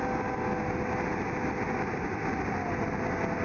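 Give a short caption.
CAT 660 water truck running, its engine driving the PTO-driven Berkeley water pump, with the steady rushing hiss of water blasting from the spray heads. A steady whine rides over it, stepping slightly in pitch a few times.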